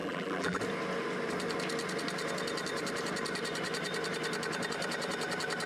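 Milling machine running with a steady hum. From about a second in, a fast, even rasping joins it as a worn bimetal hole saw grinds into the bottom of a Pyrex dish through a slurry of silicon carbide and water.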